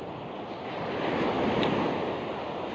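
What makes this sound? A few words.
ocean waves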